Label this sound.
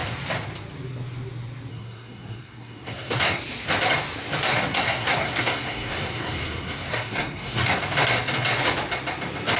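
steam iron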